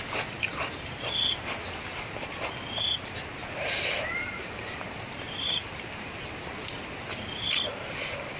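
A short, high chirp from a small creature, repeating every couple of seconds over faint steady background noise, with a few small clicks in between.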